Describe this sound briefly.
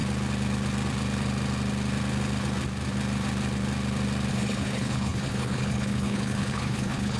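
Chevrolet Corvette C7.R's 5.5-litre V8 heard from inside the cockpit.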